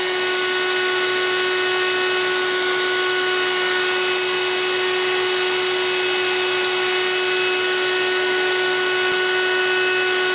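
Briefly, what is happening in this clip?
Vacuum motor drawing air through a CNC vacuum hold-down table, running at a steady high whine with several constant tones.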